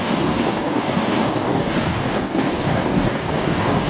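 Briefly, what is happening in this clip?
Freight train passing: the locomotive's engine grows louder as it approaches.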